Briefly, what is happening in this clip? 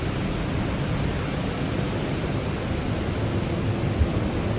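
Heavy thunderstorm downpour: a dense, steady hiss of rain.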